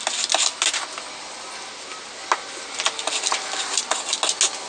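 A string of sharp clicks and taps from a hand tool worked against a stack of perspex and plywood sheets on a workbench, irregular, with the loudest tap a little before the end.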